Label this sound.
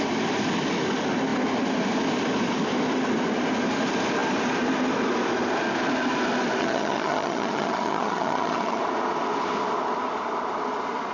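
electric train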